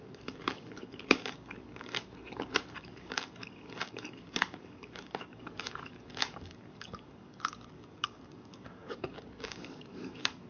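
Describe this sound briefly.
Close-miked chewing of candied hawthorns (tanghulu): the hard sugar glaze cracks between the teeth in sharp, irregular crunches, with softer chewing in between.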